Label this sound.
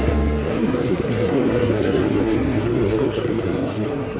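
chick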